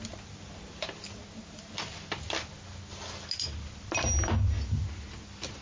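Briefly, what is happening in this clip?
Sporadic small metallic clicks and clinks of tools and parts being handled at the flywheel of a disassembled chainsaw.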